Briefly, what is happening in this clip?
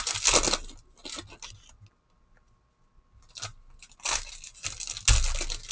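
Foil wrapper of a 2016 Torque NASCAR trading card pack being torn open and crinkled in the hands. The rustling comes in three spells.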